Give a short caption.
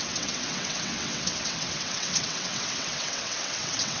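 Heavy rain falling steadily.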